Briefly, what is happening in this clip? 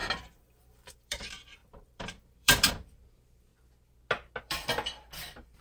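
Kitchenware clattering as a beef roast is slid off a plate into a stainless steel stockpot: a string of separate knocks and clinks of plate and utensil on the pot.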